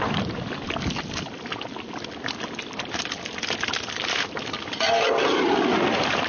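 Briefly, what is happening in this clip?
A large pot of thick mutton gravy being stirred with a long metal ladle and a flat metal spatula: wet, sloshing scrapes of meat and masala against the pot in two spells.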